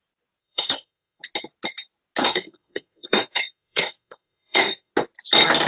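Metal utensils, spoons among them, clinking against kitchenware: about a dozen light clinks, each with a short ringing tone, coming thickest about five and a half seconds in.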